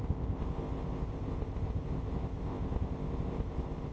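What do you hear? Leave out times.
Bass boat running at steady speed on its 150 hp outboard motor, a constant engine hum under a heavy rush of wind on the microphone.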